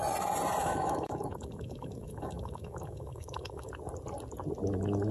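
Aluminium billy pot lid lifted off with a light metal clink, then beef stew simmering in the pot, small bubbles popping with scattered soft ticks. Near the end a person hums a low "mmm".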